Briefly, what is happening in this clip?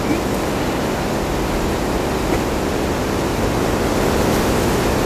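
Forest ambience: a steady rushing background noise.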